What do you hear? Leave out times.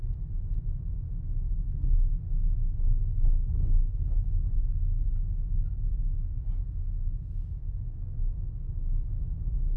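A car being driven on a paved road, heard as a steady low rumble of road and wind noise with little higher sound.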